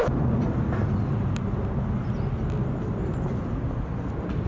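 A single sharp knock just after the start, then a steady low outdoor background rumble.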